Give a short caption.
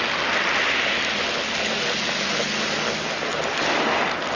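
Multiplier fishing reel being wound in steadily, its gears giving a faint low whirr, as it retrieves a rig with a small fish on. Behind it is the hiss of surf on a shingle beach.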